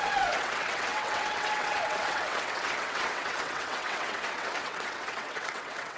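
Crowd applauding loudly, dying away near the end.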